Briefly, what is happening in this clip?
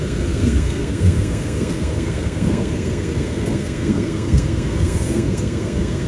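New York City subway car running, heard from inside the car: a steady low rumble of wheels on rails and running gear, with a few heavier thumps.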